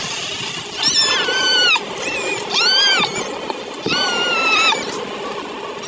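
Newborn kittens mewing: a series of about five short, high-pitched cries, each rising and then falling in pitch.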